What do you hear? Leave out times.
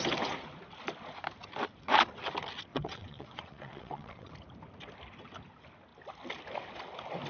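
Choppy sea water sloshing and slapping against the hull of a small outrigger boat, in irregular surges, with wind on the microphone and a few sharp knocks from the boat.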